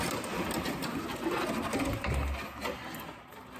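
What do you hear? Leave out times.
Old wires being pulled down from a ceiling and twisted into a bundle by hand: a busy rattling, scraping and clicking of wire.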